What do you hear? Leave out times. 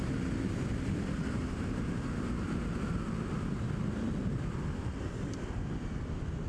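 KTM Duke 390's single-cylinder engine accelerating hard.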